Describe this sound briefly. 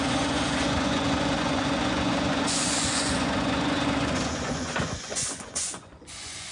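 Scania G440 truck's 13-litre inline-six diesel idling steadily.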